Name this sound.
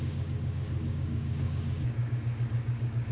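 car engine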